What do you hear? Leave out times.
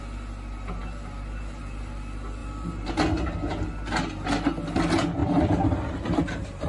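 JCB backhoe loader's diesel engine running steadily while the bucket scrapes and knocks through stony soil in a trench.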